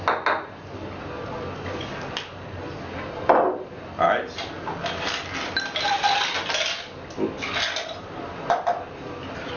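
Glassware and bottles clinking and knocking on a bar top as a cocktail is built in a tall glass, with a longer clattering pour into the glass from about four and a half to six and a half seconds in.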